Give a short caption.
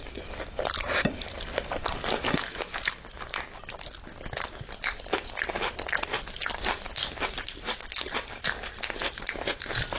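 A person eating into a close microphone: chewing and biting food, with many crisp crunches and wet mouth clicks, irregular and continuous.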